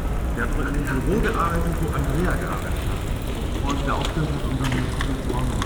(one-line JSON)
{"title": "Berlin: Vermessungspunkt Friedel- / Pflügerstraße - Klangvermessung Kreuzkölln ::: 29.06.2012 ::: 02:21", "date": "2012-06-29 02:21:00", "latitude": "52.49", "longitude": "13.43", "altitude": "40", "timezone": "Europe/Berlin"}